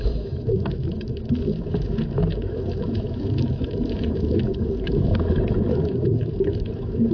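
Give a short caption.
A scuba diver's breathing heard underwater through a camera housing: a steady low rumbling gurgle of exhaled bubbles, broken by a few short hisses from the regulator on inhalation.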